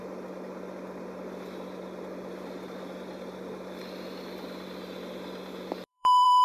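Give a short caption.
Steady engine drone with a constant low hum, heard from inside a car on a ferry's vehicle deck.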